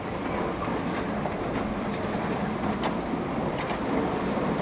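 Hydraulic excavator running as it swings its boom and bucket, its diesel engine steady over the rush of river water, with scattered metallic clinks and squeaks from the machine.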